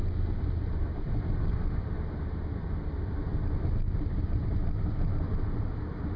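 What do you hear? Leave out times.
Steady road noise inside a moving car's cabin at highway speed: a continuous low rumble of tyres and engine.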